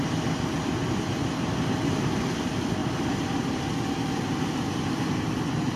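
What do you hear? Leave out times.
Heavy crane truck diesel engines running steadily, broken by two brief silent gaps.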